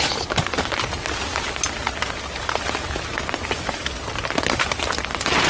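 Raindrops and drips ticking irregularly on a tarp overhead, faint, with a few sharper ticks about four and a half seconds in.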